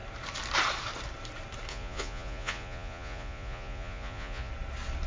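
Light handling noise from an incense stick and its box being picked over: a sharp click just after the start, a short rustle about half a second in, two small clicks in the middle and another rustle near the end, over a faint steady hum.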